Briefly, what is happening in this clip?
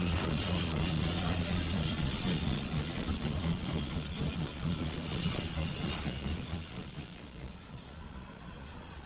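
Steam locomotive working past with a train.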